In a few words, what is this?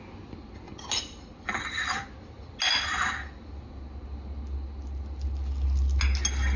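bamboo leaves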